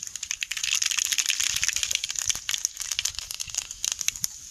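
Cumin and mustard seeds crackling and popping in hot oil in a large metal kadai, the tempering step for a curry. It is a dense run of sharp pops over a hiss, thinning out near the end.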